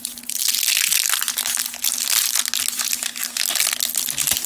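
A waxed-paper baseball card pack wrapper being torn open and crinkled by hand. It makes a loud, dense crackling that starts about half a second in and stops just before the end.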